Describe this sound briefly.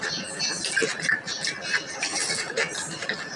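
Close-up eating sounds: wet chewing and lip smacks of a person eating cooked water spinach, with small clicks of metal chopsticks against the bowl.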